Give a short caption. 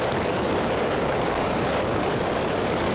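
Wind rushing over the camera microphone on a 2001 Suzuki GSX-R 600 sport bike cruising at highway speed, a loud steady roar. The bike's inline-four engine holds a steady, faint note underneath.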